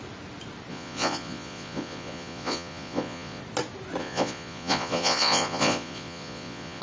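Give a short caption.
Small hard plastic toy figurines clicking and clinking against one another as they are picked up and set down, in irregular scattered taps with a few short clusters.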